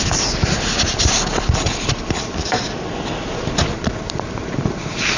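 Hibrew portable espresso maker heating its water toward the boil: a faint hiss with scattered small ticks and clicks, one sharper click about three and a half seconds in.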